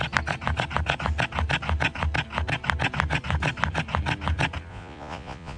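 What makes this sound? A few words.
knife scraping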